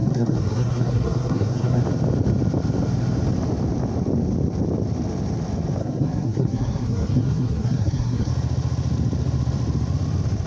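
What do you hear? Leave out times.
A small engine running steadily as the vehicle is ridden along, with a constant rushing noise mixed in.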